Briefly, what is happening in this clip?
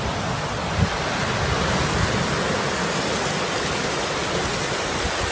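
Steady rush of ocean surf breaking on a sandy beach.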